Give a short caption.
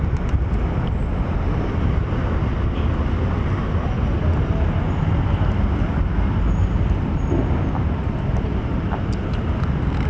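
Steady city traffic noise.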